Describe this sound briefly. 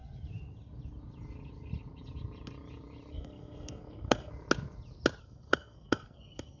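Knife chopping through a large striped catfish on a round wooden chopping board.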